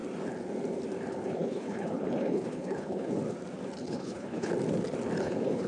Sound effects > Human sounds and actions
skate board rolling
Skate board on raod, close up.